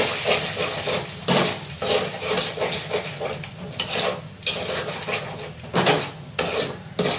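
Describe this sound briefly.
Eggs sizzling in hot oil in a metal wok.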